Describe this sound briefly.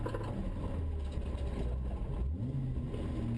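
Engine of a Toyota Land Cruiser rally 4x4, heard from inside the cabin, revving up and down over and over as it accelerates and shifts gears on a dirt stage, with tyre and road rumble underneath.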